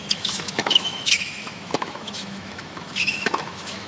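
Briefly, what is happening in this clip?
Tennis rally on a hard court: sharp pops of racquet strikes and ball bounces, with short high shoe squeaks between them.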